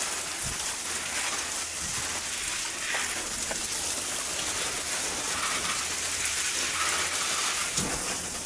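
Steady hissing spray of water from a hose nozzle, splashing onto a mountain bike's frame and the metal grate floor of a bike-wash bay, with a few faint knocks.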